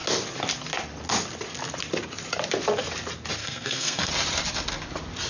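Packaging being handled during an unboxing: a utility knife slitting packing tape, cardboard flaps rustling and polystyrene packing shifting and creaking. There are scattered crackles and a few sharp clicks, the two loudest in the first second and a half.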